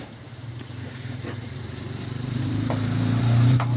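A motor vehicle's engine passing close by, growing louder over a couple of seconds, loudest near the end, then starting to fade. A few light clinks, as of metal utensils, sound over it.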